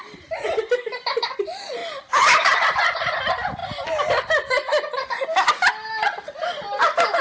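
A group of children laughing and giggling together, many voices overlapping. It starts softer and gets louder about two seconds in.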